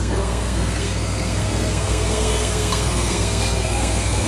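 Jeera (cumin) grinder machine running steadily while it grinds, a constant low hum under an even, unbroken noise.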